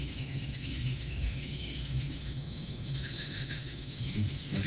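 Steady high-pitched chirring of insects in grassland, with a small sharp click near the end.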